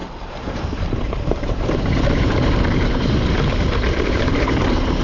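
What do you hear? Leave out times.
Wind rushing and buffeting on a GoPro's microphone while a mountain bike rides a dirt and gravel trail, with tyre noise and rattling from the bike underneath.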